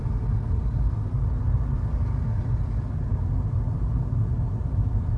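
A car driving along a highway, heard from inside the cabin: a steady low rumble of road and engine noise.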